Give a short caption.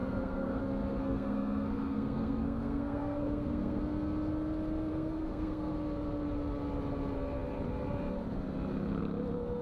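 Sport motorcycle engine running at cruising speed.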